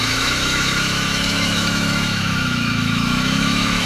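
ATV engine running under load as the machine pushes through a deep mud-and-water hole, its pitch rising and falling back a little past the middle, with muddy water churning around the front of the machine.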